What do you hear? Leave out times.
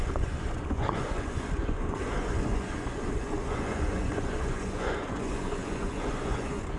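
Wind buffeting the microphone over tyre and trail noise from a bike riding through mud in the rain.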